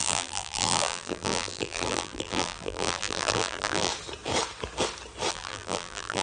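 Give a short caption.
Crunchy crisp-cut fries being bitten and chewed close to a clip-on microphone: a quick, continuous run of sharp crackling crunches.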